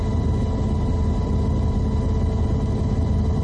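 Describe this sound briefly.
Steady engine noise of an aircraft in flight, heard from inside.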